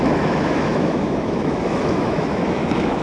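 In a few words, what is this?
waves and wind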